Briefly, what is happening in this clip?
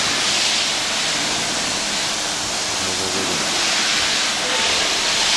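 Steady rushing hiss that slowly swells and fades.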